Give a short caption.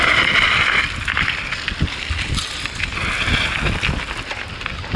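Wind buffeting the microphone of a camera on a moving bicycle: a steady low rumble.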